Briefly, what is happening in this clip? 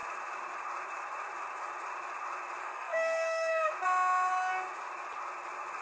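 Piko SM42 model diesel locomotive's sound decoder playing a steady diesel running sound while the model moves.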